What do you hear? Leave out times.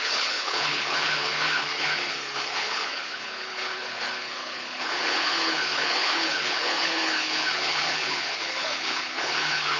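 Hyundai Accent's four-cylinder engine running at raised revs while it burns off a Seafoam engine-cleaner treatment, blowing thick white exhaust smoke. The engine speed steps up and down a few times over a steady hiss.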